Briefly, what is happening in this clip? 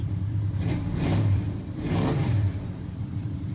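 Small-block 350 V8 of a 1974 Chevrolet C10, with aluminum heads, headers and Flowmaster mufflers, running steadily.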